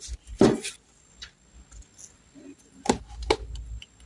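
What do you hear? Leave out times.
Blue dental sheet wax being handled and peeled apart: faint, scattered crackles and clicks of the thin sheets, with dull bumps from handling.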